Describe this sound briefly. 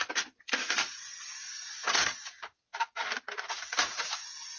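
Plastic clicks and knocks from handling a Samsung 3-disc changer's front panel and disc tray.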